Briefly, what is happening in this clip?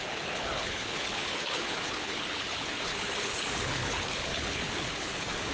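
Heavy rain falling steadily.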